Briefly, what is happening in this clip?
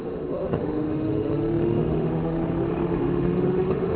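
Onboard sound of a Legends race car's Yamaha motorcycle engine under racing load. It holds a steady note.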